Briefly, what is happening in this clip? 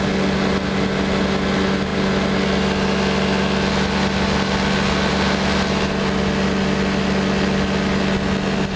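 Powered parachute's engine and propeller running steadily in cruise flight, holding one even pitch.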